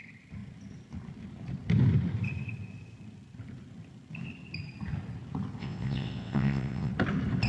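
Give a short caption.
Indoor football in an echoing sports hall.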